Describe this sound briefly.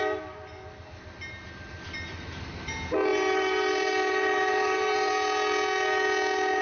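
CSX freight locomotive's air horn sounding the grade-crossing signal: two long blasts, a short one and a final long one, warning of the train's approach to the crossing.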